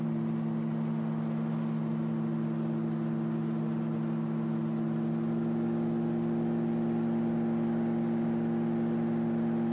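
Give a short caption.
RAF 2000 GTX SE gyroplane's engine and pusher propeller running steadily in cruise, heard from inside the cockpit.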